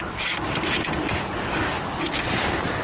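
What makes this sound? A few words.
awning leg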